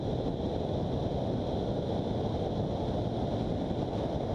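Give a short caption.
Steady loud rumble inside a Honda Civic FD2 Type R driven at speed: road, wind and engine noise blended into one dull roar, with no distinct engine note.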